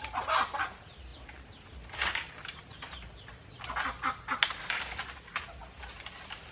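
Chickens clucking: a few short, irregular calls, with a cluster of them about three and a half to four and a half seconds in.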